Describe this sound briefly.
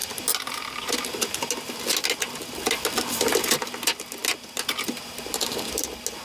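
Clicks, taps and rattles of a Lenovo ThinkPad T440's plastic case being handled and reassembled, with screws driven into the bottom cover by a small screwdriver.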